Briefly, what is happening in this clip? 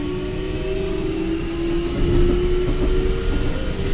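Toyo IGBT VVVF inverter and traction motors of a Keikyu 1500 series train whining with a rising pitch as the train accelerates, heard from inside the car over the steady rumble of the wheels on the rails.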